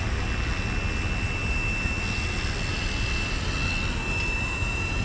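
FW450 electric RC helicopter flying, its motor and rotor giving a steady high whine. A steady low rumble of wind on the microphone runs underneath.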